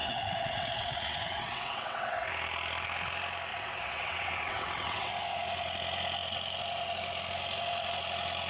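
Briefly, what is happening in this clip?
New Holland 6610 tractor's four-cylinder diesel engine running steadily under load, pulling a two-disc plough through heavy clay soil.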